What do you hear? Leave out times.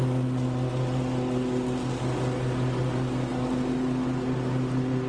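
Cub Cadet Ultima ZT1 zero-turn mower's engine running steadily under load with the deck blades engaged, cutting grass and mulching fallen leaves.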